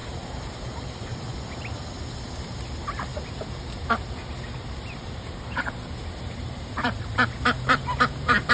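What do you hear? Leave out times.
Ducks quacking in short, separate calls.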